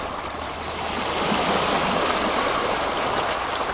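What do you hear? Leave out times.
Sea-wave ambience.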